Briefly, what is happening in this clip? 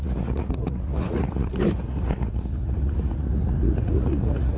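Wind rumbling on the microphone, with scattered short knocks and rattles as a landing net's handle is worked in by hand.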